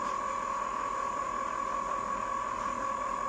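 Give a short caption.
Ice cream maker running: a steady motor hum with a constant high-pitched tone.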